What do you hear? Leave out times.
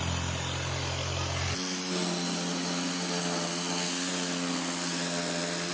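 Black+Decker CurveCut corded jigsaw cutting through an OSB board along a marked line.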